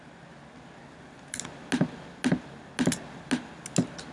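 A run of about ten sharp, unevenly spaced clicks of computer mouse or keyboard input, starting about one and a half seconds in after a quiet stretch.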